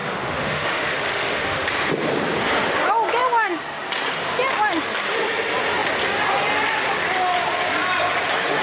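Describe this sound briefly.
Spectators in an ice rink talking and calling out over the noise of a hockey game.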